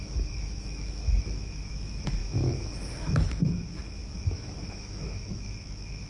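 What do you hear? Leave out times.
Crickets chirping steadily, a constant high trill.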